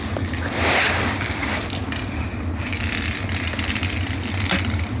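Small plastic ball toy clicking and rattling on a hard vinyl floor as a cat bats it, with a brief scuffling burst about a second in and a sharp click near the end.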